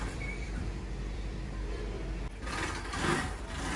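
Steady background hubbub of a busy indoor soft-play hall: a constant low rumble with faint, indistinct voices in the distance.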